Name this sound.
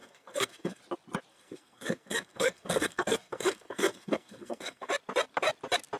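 hand plane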